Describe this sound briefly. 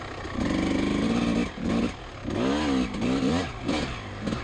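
Vintage dirt bike engine heard from on board, revving up and dropping back over and over as the rider opens and closes the throttle, with frequent knocks and rattles from the bike over rough ground.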